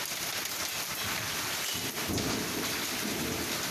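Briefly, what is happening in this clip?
Heavy rain mixed with small hail pelting down: a steady hiss dotted with many sharp ticks of hailstones striking the concrete and other surfaces.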